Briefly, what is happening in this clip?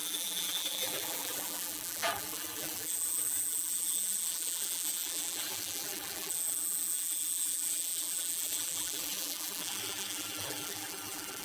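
CNC gang-tool lathe turning a groove in an aluminium disc with coolant flowing, its spindle running steadily underneath.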